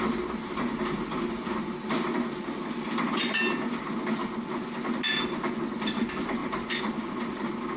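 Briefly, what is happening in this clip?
Steady low kitchen hum.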